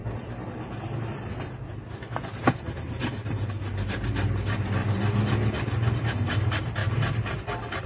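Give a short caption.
A small brush scrubbing a graphics card's circuit board in rapid back-and-forth strokes to clean off corrosion from water damage.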